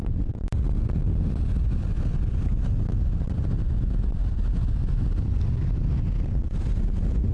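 Wind buffeting the microphone: a loud, steady low rumble, with a brief break about half a second in.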